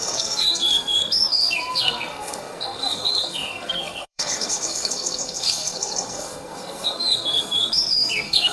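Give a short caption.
Oriental magpie-robin (kacer) singing.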